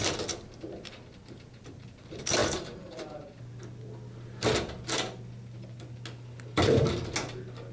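A handful of brief, faint clicks and scrapes as needle-nose pliers pull the wire connectors off the plastic terminals of a gas cooktop spark module, the strongest about seven seconds in; otherwise near silence.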